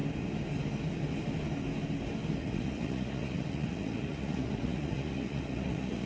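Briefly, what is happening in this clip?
A steady low background rumble with a faint hum in it, even throughout, with no distinct sounds standing out.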